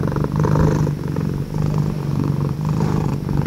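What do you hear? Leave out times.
Domestic tuxedo cat purring: a soft, steady, continuous purr of contentment while she is stroked.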